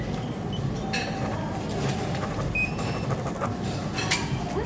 siegburg, motorway service area
recorded june 30th, 2008.
project: "hasenbrot - a private sound diary"